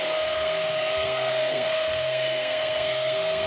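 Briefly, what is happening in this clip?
iRobot Roomba 560 robot vacuum running across a laminate floor: a steady high whine from its vacuum motor over a rushing hiss, with uneven low rattling from its brushes and drive wheels.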